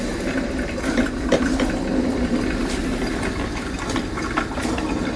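Tefal Perfecta CM4428 drip coffee maker brewing: a steady bubbling and gurgling of heated water, with scattered small pops and ticks.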